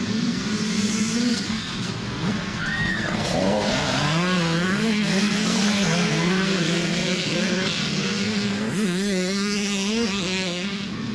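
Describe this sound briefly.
Several dirt bike engines running and revving together, their pitch rising and falling throughout.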